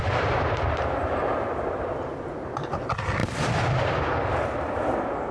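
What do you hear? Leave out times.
Aerial fireworks bursting overhead.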